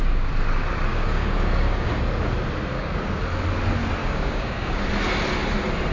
New Taipei City, Taiwan - SoundWalk
Yonghe District, New Taipei City, Taiwan, 7 December, 17:05